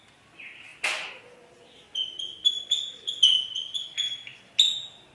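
Chalk writing on a blackboard: a quick series of short chalk strokes and taps, many with a thin high squeak, and one longer scrape about half a second in. The strokes stop about four and a half seconds in.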